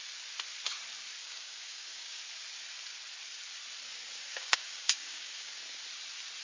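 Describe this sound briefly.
Mochi sizzling in a hot steel dish on a stove: a steady hiss with a handful of sharp pops and crackles, scattered irregularly.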